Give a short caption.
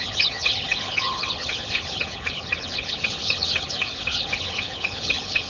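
A steady chorus of high, fast chirping from wild birds.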